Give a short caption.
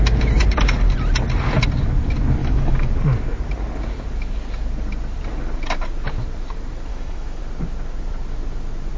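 Car engine and road noise heard from inside the cabin, a steady low hum.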